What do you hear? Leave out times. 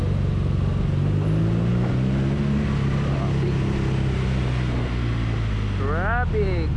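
Motorcycle engine running as the bike pulls away and rides through slow traffic.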